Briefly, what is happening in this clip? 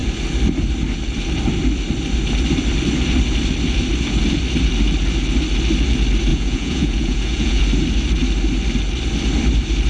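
Mercruiser 496 HO V8 of a Warlock 25 SXT catamaran running steadily under way, a low rumble that holds even with no change in pitch.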